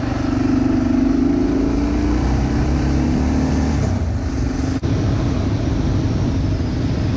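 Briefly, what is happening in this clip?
Car engine running steadily on a winding mountain road, with road and wind noise.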